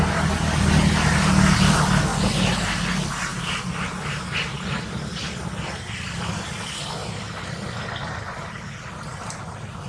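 Distant engine hum that swells about a second in and fades away, as of a vehicle passing, over steady outdoor hiss, with a few light rustling clicks in the middle.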